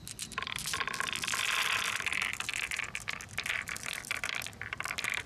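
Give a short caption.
Dozens of glass marbles clattering and clicking against one another as they are dropped by hand into a pile on a wooden wave-slope tray.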